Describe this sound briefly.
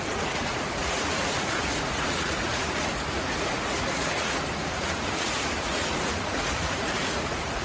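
Steady rush of a mountain stream.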